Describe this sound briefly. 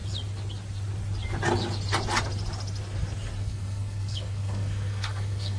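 Scattered short bird chirps over a steady low hum.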